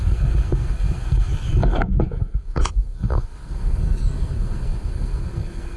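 Low, irregular rumble and buffeting on the microphone aboard an open fishing boat, with a few sharp knocks about one and a half and two and a half seconds in.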